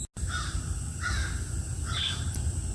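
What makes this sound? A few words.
bird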